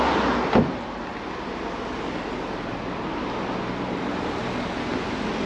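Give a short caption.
Night-time city street traffic: a steady rush of passing cars and road noise.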